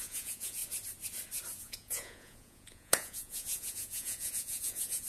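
Palms rubbing briskly back and forth against each other in quick, even strokes, felting a moistened wool yarn join (a spit splice) with friction and heat. The rubbing pauses briefly a little after two seconds, and a single sharp click is heard about three seconds in.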